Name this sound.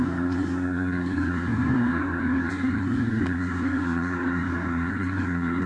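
engine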